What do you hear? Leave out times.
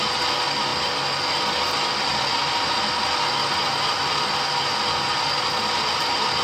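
Weipert WG 425 metal lathe running while a boring bar cuts the bore of a metal bearing housing: a steady machine whine with cutting noise.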